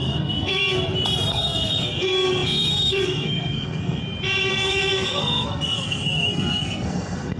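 Vehicle horns honking in road traffic: about five steady blasts of differing pitch, mostly short, one lasting about two seconds with another horn layered over it, over a constant low traffic rumble.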